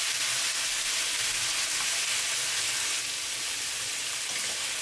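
Leftover marinated bulgogi beef with sliced vegetables sizzling steadily in a lightly oiled wok as it is stir-fried with a wooden spatula.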